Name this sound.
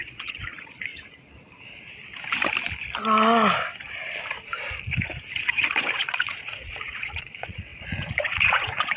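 water splashing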